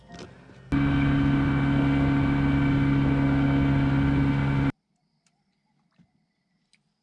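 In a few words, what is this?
trolling motor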